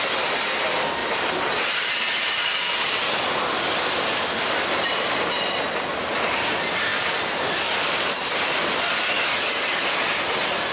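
Freight train rolling past: steady noise of cars running over the rails, with high-pitched wheel squeal coming and going.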